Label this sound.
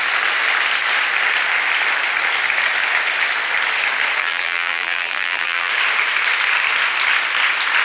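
applause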